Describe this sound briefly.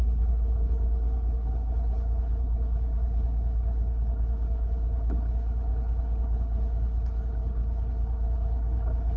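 Fishing boat's engine running: a steady low rumble with a faint hum over it, and a few small clicks.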